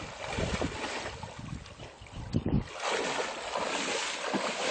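Water splashing and sloshing as a person wades through knee-deep lake water, the splashes louder from about three seconds in as the strides quicken toward the bank.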